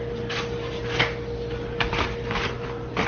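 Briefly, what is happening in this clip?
Handling noises from a newly unfolded Colugo Compact stroller: a scattered series of light clicks and knocks from its frame, with rustles of the cardboard packing sheet on the seat.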